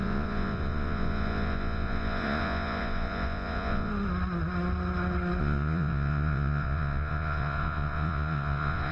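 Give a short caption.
Onboard sound of a ROK 125cc two-stroke kart engine racing.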